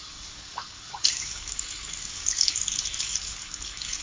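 Dal kachoris deep-frying in hot oil in a wok, sizzling and crackling. The sizzle is faint at first, then turns suddenly louder about half a second in and keeps crackling densely.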